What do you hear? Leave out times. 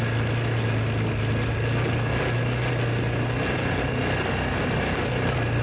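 A vehicle engine running at low speed.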